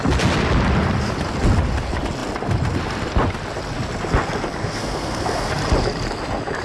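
Lava entering seawater underwater: a continuous crackling, hissing rumble broken by several sharp cracks as the molten rock is chilled and shattered by the cold water.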